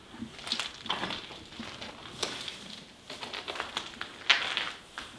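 Footsteps crunching on debris, uneven steps with a sharper crunch about four and a half seconds in.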